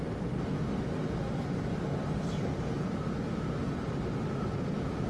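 Running noise of an E2 series 0 Shinkansen heard from inside the passenger car: a steady low rumble from wheels and track with a hiss above it. A faint steady whine comes in about halfway through.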